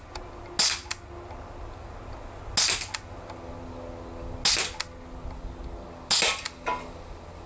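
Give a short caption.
AK47-replica CO2 BB gun firing .177 steel BBs.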